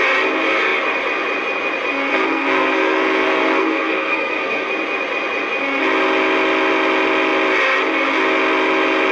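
Sampled diesel horn from an O-gauge GP35 model's RailSounds 4.0 sound board, played through its onboard speaker: four blasts of a multi-tone horn, each one and a half to two seconds long, over a steady diesel engine sound.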